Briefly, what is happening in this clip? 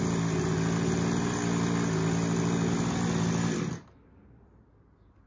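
Small 26cc two-stroke strimmer engine running after starting on the first pull with a replacement carburettor. It is revved in several short throttle blips, runs on steadily.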